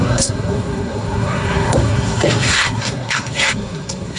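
Short scraping strokes, about eight at uneven intervals, as stones lodged in a truck tyre's tread are prised out. The big stones are dug out because left in the tread they can break the tyre.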